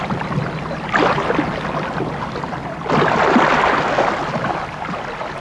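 Water splashing and rushing, swelling suddenly about one and three seconds in, then easing off.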